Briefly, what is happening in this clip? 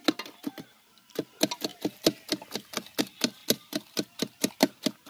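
Wooden masher pounding mixed fruit in a large aluminium pot.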